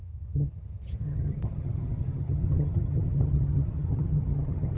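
Low, steady rumble of a car on the move, engine and road noise heard from inside the cabin. It starts about half a second in, after a moment of dead silence.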